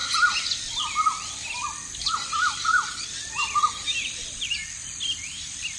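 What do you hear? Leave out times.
Birds chirping and calling: one bird repeats short chirps in quick runs over many fainter, higher chirps from other birds.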